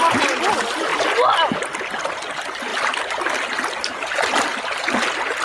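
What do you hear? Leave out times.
Shallow river current running and rippling steadily over the shallows.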